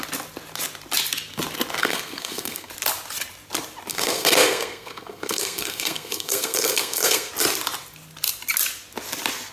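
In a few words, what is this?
parcel wrapping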